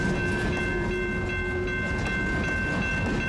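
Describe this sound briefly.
Freight cars of a slow-moving CSX train rolling past: a steady rumble and clatter of steel wheels on the rails, with a high, steady squeal held underneath the whole time.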